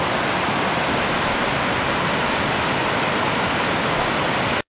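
Steady rushing of a creek spilling over low sandstone ledges, with a very short dropout just before the end.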